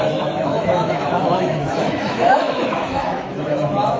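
Many diners talking at once: a steady hubbub of overlapping conversation, with one voice rising briefly above it about two and a half seconds in.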